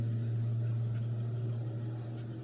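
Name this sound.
vehicle engine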